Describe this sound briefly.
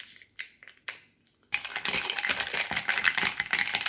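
A packet torn open and its powder emptied into a glass of ice water, with light rustling and clicks.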